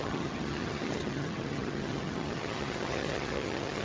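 Heavy thunderstorm rain, a steady loud rushing hiss.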